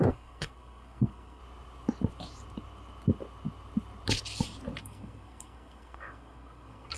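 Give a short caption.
Close-miked chewing and biting: scattered wet smacks and clicks of a person eating.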